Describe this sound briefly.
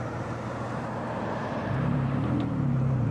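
Porsche 911 (997) flat-six engine pulling away and accelerating hard past.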